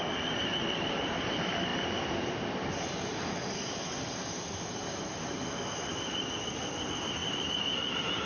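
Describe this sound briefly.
Two coupled Siemens Class 450 Desiro electric multiple units running along the platform close by, a steady rolling rumble with strong high hiss.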